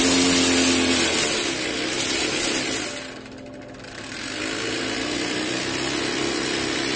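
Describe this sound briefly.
Homemade electric corn cracker, built from a bread tin and driven by a small electric motor, running and cracking dried corn kernels: a loud, steady rushing, grinding noise.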